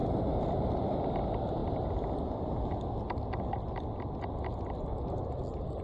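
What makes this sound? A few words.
surf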